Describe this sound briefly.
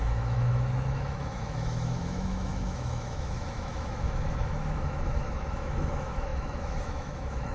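Handheld propane torch burning with a steady hiss and rumble, its flame held against a wooden board to char the surface.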